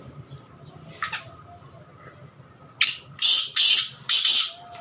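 Caged black francolin calling. A single short note comes about a second in. Near the end comes a quick run of four loud, scratchy notes.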